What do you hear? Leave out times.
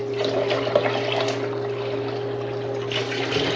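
Water running and splashing in a homemade miniature model toilet, with several sharp knocks from handling it, over a steady hum.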